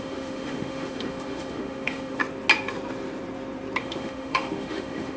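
Wooden spatula stirring mutton pieces in thick gravy inside an aluminium pressure cooker, knocking against the pot's sides every half second or so, over a steady low hum.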